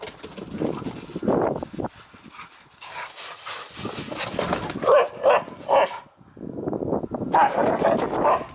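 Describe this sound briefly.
Dogs barking and yipping while playing, in short clusters of two or three calls, with a rustling noise in between.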